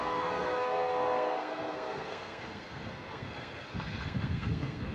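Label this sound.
train horn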